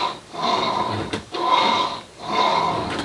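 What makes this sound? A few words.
tiller rig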